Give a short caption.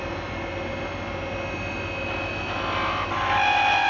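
Wood lathe running with a steady hum while a turning gouge cuts a spinning maple spindle.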